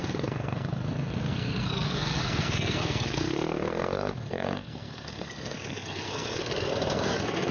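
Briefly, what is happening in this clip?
Off-road enduro motorcycle engine running and revving.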